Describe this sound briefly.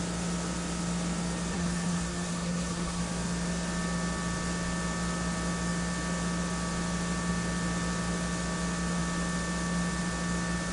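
CNC vertical machining center chamfer milling Ti-6Al-4V titanium with a half-inch Duo-Lock chamfer mill at 3820 rpm under flood coolant: a steady hiss of coolant spray over a low hum and a few steady higher tones from the spindle and cut.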